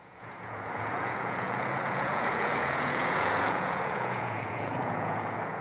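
City street traffic fading in over about two seconds: passing cars and a bus, their engines running under a steady wash of tyre noise.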